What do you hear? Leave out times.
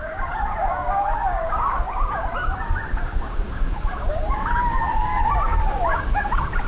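A chorus of wild canines yipping and howling, many wavering calls overlapping one another.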